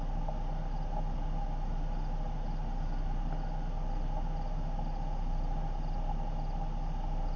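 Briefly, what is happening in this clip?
A steady low hum under faint, evenly repeated insect chirping.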